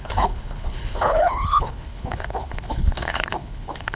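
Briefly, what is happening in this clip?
Silkie chicken clucking, with several short rising calls.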